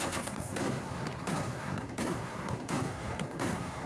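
.50-caliber machine gun firing: a rapid burst at the start, then a string of separate shots at uneven intervals, each trailing off in an echo.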